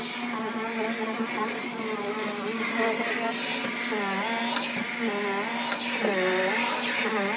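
Cordless stick vacuum running on couch upholstery, a steady whine and hiss whose pitch dips and recovers several times in the middle as the nozzle is worked over the cushions.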